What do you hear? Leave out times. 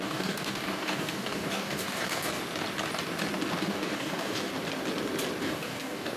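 HO scale model trains running on a Märklin layout: a continuous rattle of small wheels on metal track, with many sharp little clicks.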